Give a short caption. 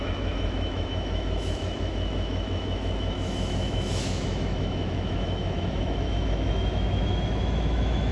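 Class 66 diesel-electric freight locomotive with its two-stroke V12 diesel under power, pulling away from a stand with a heavy container train. It makes a deep, throbbing rumble that grows slowly louder, with a thin whine that rises in pitch as the train gathers speed.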